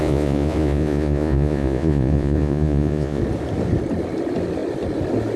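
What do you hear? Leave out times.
Wind blowing on the microphone over the steady wash of surf on a shallow rocky reef.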